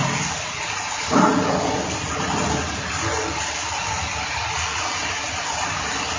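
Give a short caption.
Electric arc welding.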